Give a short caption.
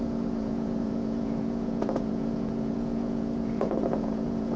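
Small plastic Gogo's Crazy Bones figures being flicked onto a cardboard board: a few sharp clicks.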